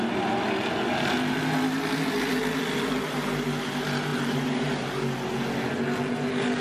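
A pack of Modified race cars circling a short oval at racing speed, their engines together making a loud, steady drone.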